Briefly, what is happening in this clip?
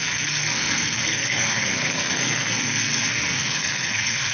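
A steady, even hiss like rushing water, unchanging throughout, with a couple of faint ticks.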